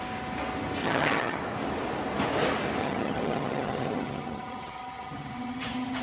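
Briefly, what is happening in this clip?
Half-round gutter roll forming machine running, a metal strip feeding through its forming rollers with a steady mechanical noise.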